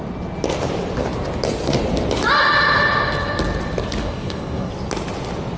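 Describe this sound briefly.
Shouts echoing in a sports hall.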